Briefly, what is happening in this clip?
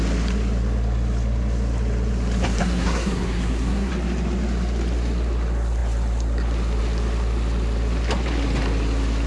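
Diesel engine of a compact tracked excavator running steadily as it digs out a beaver dam, with muddy water churning and splashing around the bucket and pouring through the breach.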